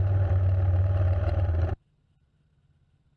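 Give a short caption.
Enduro motorcycle engine running steadily, loud and even.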